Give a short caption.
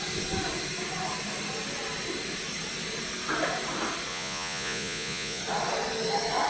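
Steady hiss and hum of plastic injection moulding machines with robotic arms running in the workshop.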